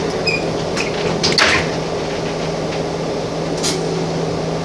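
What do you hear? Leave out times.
Gillig Phantom transit bus's diesel engine idling steadily, heard from the driver's cab.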